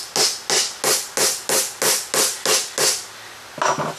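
Claw hammer tapping a steel pinch dog into the end grain of two clamped boards: about ten quick, even blows, roughly three a second, stopping about three seconds in. A brief clatter follows near the end.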